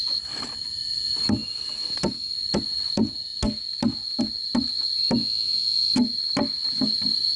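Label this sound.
wood striking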